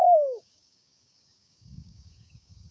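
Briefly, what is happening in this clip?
Spotted dove cooing.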